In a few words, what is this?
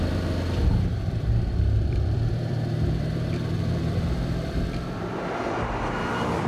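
car exhaust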